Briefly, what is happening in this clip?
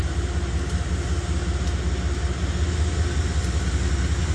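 Diesel locomotive engines running with a steady low rumble and hum: an Amtrak GE Genesis locomotive.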